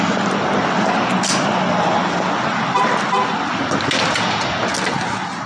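Outdoor background noise with a steady low hum, then a short run of beeping tones about three seconds in and a few sharp clicks a second later.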